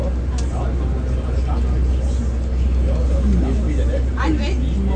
zürich 8 - zvv-fähre, abfahrt zürichhorn
zvv-fähre, abfahrt zürichhorn